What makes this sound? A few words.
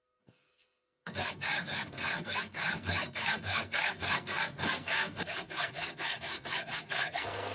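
hacksaw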